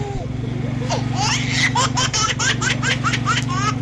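High-pitched laughter, a quick run of short rising squeals about five a second starting about one and a half seconds in, over a steady low hum.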